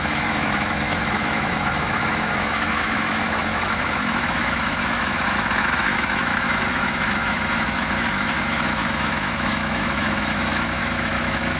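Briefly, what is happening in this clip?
Walk-behind tractor engine running steadily at constant speed, turning a homemade screw-cone log splitter fitted in place of a wheel while logs are pushed onto the cone.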